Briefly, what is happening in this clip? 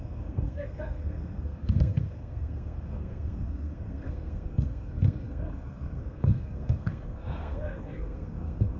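Distant shouts of footballers calling to each other during five-a-side play on artificial turf, over a low steady rumble. Several sharp thuds of the ball being struck are heard.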